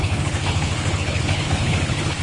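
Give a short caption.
Band sawmill running, its blade cutting lengthwise through a log: a steady low hum under a hiss.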